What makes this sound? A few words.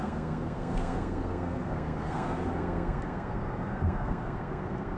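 car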